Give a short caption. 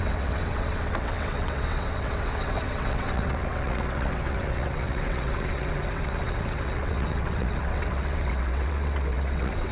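Toyota Land Cruiser 70-series engine running at low revs as the truck crawls forward through deep mud.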